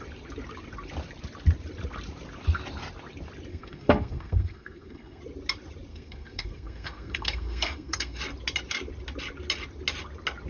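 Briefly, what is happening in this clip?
Water running and trickling through the open half-pipe channels of a drain inspection chamber, the drain flowing freely again now that the blockage is cleared.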